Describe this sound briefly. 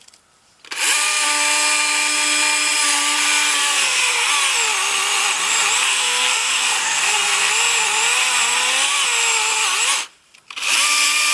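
Husqvarna 120i battery-powered chainsaw cutting into a tree trunk.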